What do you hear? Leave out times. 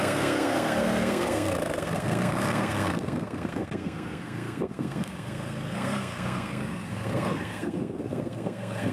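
Can-Am quad engine revving up and down as the ATV climbs and manoeuvres on a grassy slope.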